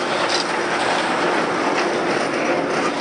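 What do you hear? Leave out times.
Lisbon Remodelado tram running along its rails, heard from inside the wooden car: a steady running noise with a held tone, and scattered clicks and rattles.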